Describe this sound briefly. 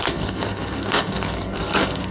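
White plastic courier mailer crinkling and crackling as it is pulled open by hand.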